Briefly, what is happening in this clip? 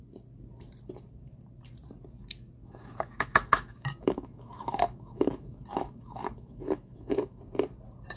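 Pieces of an unglazed terracotta clay pot being bitten and chewed close to the microphone.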